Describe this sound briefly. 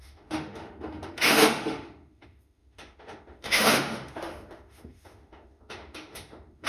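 Irregular knocks, clanks and rattles from the sheet-metal back panel of an electric range being handled as its screws are taken out.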